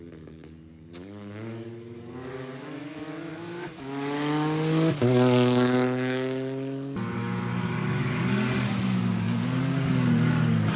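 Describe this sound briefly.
Rally car engines accelerating hard, their pitch rising steeply through the revs and falling away as a car passes. The sound is heard in several short stretches, each ending in an abrupt cut.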